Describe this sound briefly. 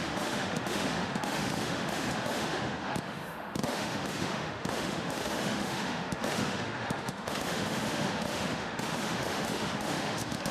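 Category F2 and T1 fireworks firing in quick succession: a dense, steady crackle and hiss of many small pops.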